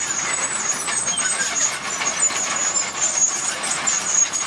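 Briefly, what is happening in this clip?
Dump truck's diesel engine running steadily while its tipper bed is raised and a load of soil is dumped.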